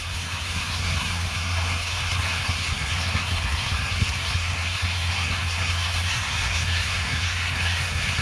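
Farm tractors running steadily while raking and round-baling hay, heard from across the field as a constant low engine hum.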